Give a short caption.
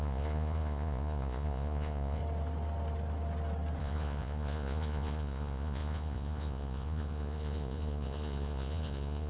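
Takeuchi TL140 compact track loader's diesel engine running steadily as the machine tracks across the dirt.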